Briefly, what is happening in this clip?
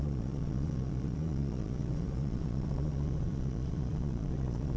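Helicopter in flight: a loud, steady drone of rotor and engine, with no change in pitch.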